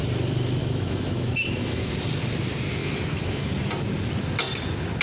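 Road traffic passing close by: a vehicle engine rumbles past in the first second or so, then a steady traffic noise. Two sharp knocks come near the end.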